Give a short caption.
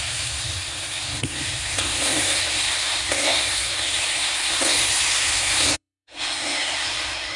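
Chopped bottle gourd frying in oil in a wok, a steady sizzle.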